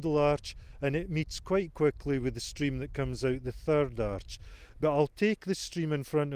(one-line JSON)
{"title": "Kelso, Scottish Borders, UK - Tweed angler - Ronnie Glass", "date": "2013-04-25 19:46:00", "description": "Angler describes how to 'read' the River Tweed for fishing. Ronnie Glass from Kelso is a Scottish National Trout Fly Fishing Champion. We stood under Kelso Old Bridge with drizzle in the air, as he explained the river seam and why fish and fishermen like rain. AKG condensor mic (early experiment!) and Zoom H4N.", "latitude": "55.60", "longitude": "-2.43", "altitude": "34", "timezone": "Europe/London"}